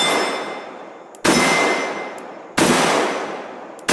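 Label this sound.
revolver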